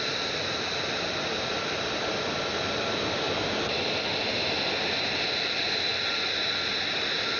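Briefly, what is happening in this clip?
Jet engines running: a steady rushing noise with a thin, high whine over it.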